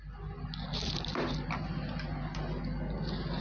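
Handling noise at a repair bench: a few sharp clicks and taps over a steady low hum and hiss, which rises about half a second in.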